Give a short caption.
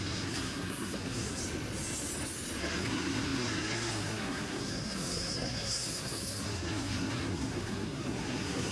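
Double-stack intermodal container train's well cars rolling steadily past.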